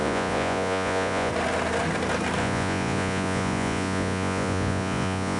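A Cleveland Vibrator 1350 VMSAC air-cushioned piston vibrator drives the steel tray of an RFM volumetric vibratory feeder, running with a loud, steady rattle. Steel bolts chatter along the tray and drop into a plastic bin.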